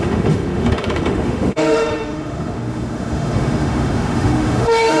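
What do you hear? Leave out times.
Railway locomotive horn.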